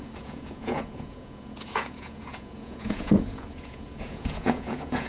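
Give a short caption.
Scattered light handling noises of trading cards and their packaging being moved and set aside.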